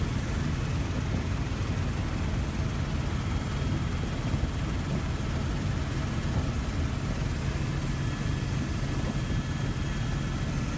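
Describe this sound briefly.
Helicopter running, heard from inside its cabin: a steady, loud engine and rotor drone with a constant low hum underneath, unchanging throughout.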